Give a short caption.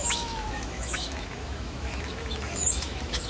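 Common starling singing: a varied run of sharp clicks and short gliding whistles.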